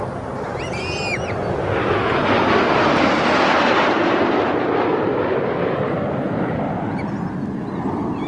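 Formation of jet aircraft flying past, their engine noise swelling to its loudest about three and a half seconds in and then easing off. A short high-pitched call sounds about half a second in, and another near the end.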